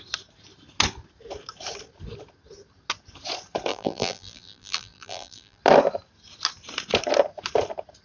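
A folded tripod being slid out of its black cloth carry bag and handled: rustling of the fabric with scattered clicks and knocks of the tripod's parts, the sharpest about a second in and the loudest about five and a half seconds in.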